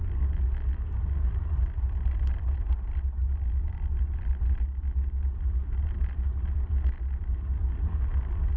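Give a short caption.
Steady low rumble of wind buffeting a handlebar-mounted camera's microphone, mixed with bicycle tyres rolling over a dirt and gravel path, with scattered small clicks and rattles.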